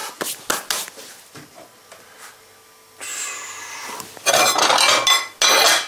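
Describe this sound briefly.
Crockery and cutlery clinking and clattering on a kitchen worktop as things are cleared away, in several separate bursts.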